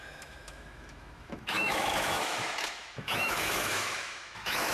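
Power tool running down the upper strut-mount nuts on the strut tower in three short rattling bursts, each starting with a brief whine, as the new front strut is fastened in.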